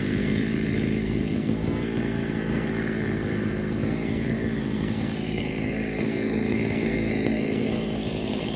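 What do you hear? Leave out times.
Backpack brush cutter's small engine running steadily at low speed.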